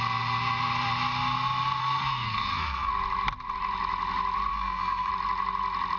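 Motorcycle engine running while the bike stands at a crossing, with a steady high whine over it. The low engine note drops about two and a half seconds in, and there is a single sharp click a little later.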